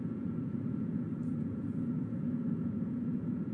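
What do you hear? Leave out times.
Steady road and engine rumble of a car driving at an even pace, with a faint steady whine above it.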